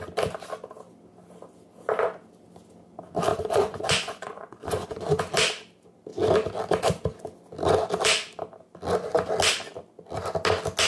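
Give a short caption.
Kitchen knife cutting on a bamboo cutting board. First come scattered sharp taps as grapefruit is sliced.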